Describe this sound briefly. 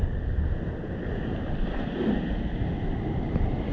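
Choppy ocean surf with wind buffeting the microphone: a loud, uneven rush of water and wind noise.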